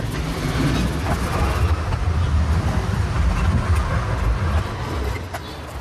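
Metal gearbox parts handled and scrubbed in a tub of oil, with a few faint light clicks of metal, over a steady low rumble.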